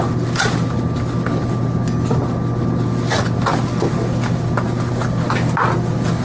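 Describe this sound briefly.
Scattered light clicks, taps and rustles of disassembled SKS rifle parts and cleaning gear being handled and set down, a few sharper knocks among them, over a steady low hum.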